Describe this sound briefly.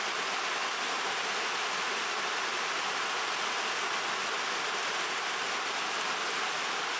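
Shallow river water running fast over rocks and cobbles in a riffle, a steady, even rush with no change.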